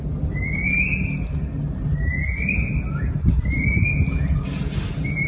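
Young peafowl peeping: three short whistled calls, each rising in pitch, about one every second and a half, over a low background rumble.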